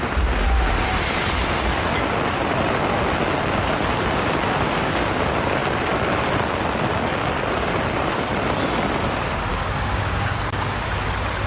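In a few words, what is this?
rain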